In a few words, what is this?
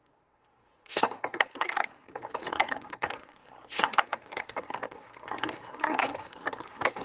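spinning top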